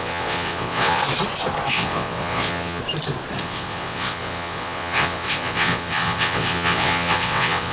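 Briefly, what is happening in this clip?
Small screwdriver and screws clicking against a laptop's plastic bottom case as it is screwed back together: irregular sharp clicks and ticks in clusters.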